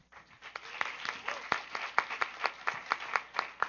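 Audience applauding in an auditorium: a few scattered claps that build into steady applause within the first second.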